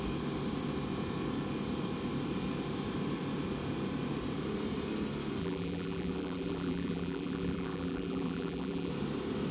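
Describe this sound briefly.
Twin 250 hp Yamaha outboard motors on a wooden speedboat running steadily under way, an even, unbroken engine drone.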